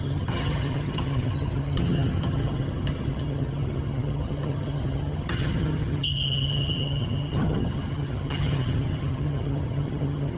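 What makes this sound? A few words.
basketball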